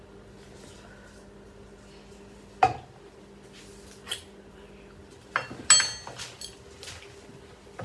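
Scattered clinks and taps of metal spoons against dishes, the loudest a ringing clink about five and a half seconds in, over a faint steady hum.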